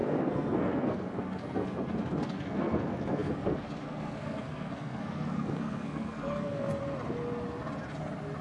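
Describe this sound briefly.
Ship's engine droning steadily, heard on the open deck.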